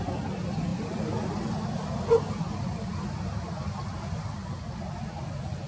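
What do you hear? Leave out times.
A steady low engine rumble.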